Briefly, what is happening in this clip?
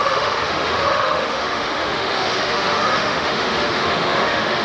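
Crawler bulldozer's diesel engine running steadily under load as it pushes a pile of dumped limestone rubble.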